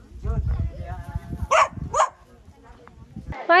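Two short dog barks about half a second apart, over a low wind rumble on the microphone, followed near the end by a woman starting to speak.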